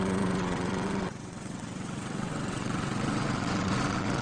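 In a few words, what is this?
lawn mower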